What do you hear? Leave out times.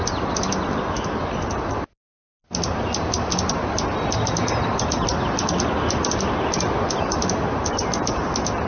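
Hummingbird chip calls.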